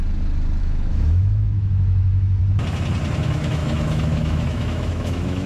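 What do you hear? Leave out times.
Off-road 4x4 engines driving on a muddy track.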